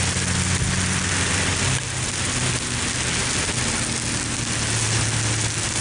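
Bacon frying in a titanium plate over an alcohol stove: a steady sizzling hiss of hot grease, with one sharp click about one and a half seconds in.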